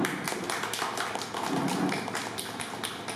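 A small group of people clapping, a dense, uneven patter of handclaps, with a faint steady hum underneath.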